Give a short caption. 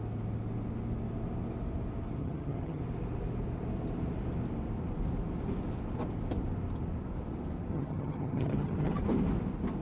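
Steady road and engine noise inside a car's cabin as it drives along, with a low hum.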